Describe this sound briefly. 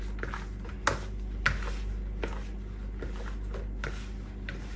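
Hands mixing and pressing crumbly shortcrust pastry dough together in a plastic mixing bowl: soft, irregular scrapes and knocks against the bowl over a low steady hum.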